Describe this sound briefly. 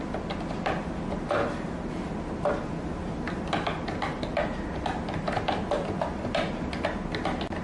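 Typing on an iGear KeyBee wireless keyboard with round typewriter-style keycaps.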